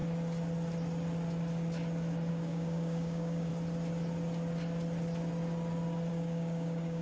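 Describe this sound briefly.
Engine of a cherry-harvesting machine running steadily.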